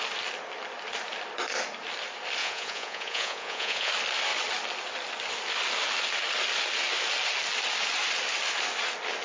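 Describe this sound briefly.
Plastic packaging being handled and unwrapped by hand: rustling and crinkling plastic wrap and courier mailers.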